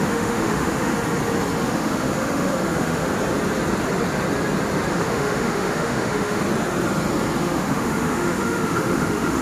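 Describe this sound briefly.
Water rushing over a dam weir: a steady, even roar of falling water.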